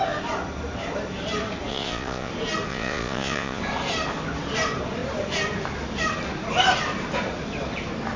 Morocco, Marrakesh, Marokko - chicken market
At the northern edge of the Djemaa el Fna in the maze of boutiques with leather sandals, cloths, crockery and argan oil there is in a small backyard, quite surprisingly, a chicken market that does not fit into the other tourist traffic. Dust from chicken feathers takes one's breath away.